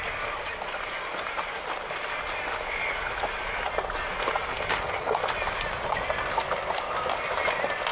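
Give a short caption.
Golf cart rolling over grass: a steady low rumble with frequent small knocks and rattles as it moves.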